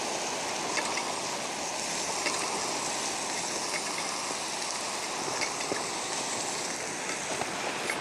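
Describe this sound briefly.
Iberico pork, bean sprouts and onion frying with a steady sizzle in a thin 100-yen frying pan over a Coleman gasoline single burner. A few light clicks come from the utensil against the pan.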